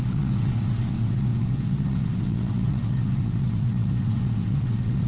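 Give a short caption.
Ambulance helicopter running steadily on the ground, its engines and rotor making an even, loud hum with no rise or fall.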